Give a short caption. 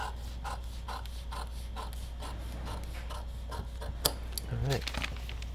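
Scissors cutting through pattern paper.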